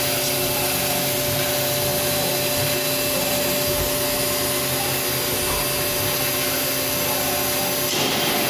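Haas VF-1 CNC vertical machining center powered up and running: a steady mechanical hum with several steady tones over a whirring noise. A short rush of hissing noise comes about eight seconds in.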